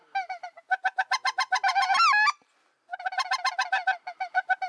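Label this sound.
goose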